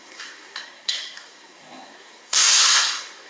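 Single shot from a Hatsan AT-P1 5.5 mm PCP air pistol: a sharp report a little under two and a half seconds in that dies away over most of a second, after a few light handling clicks.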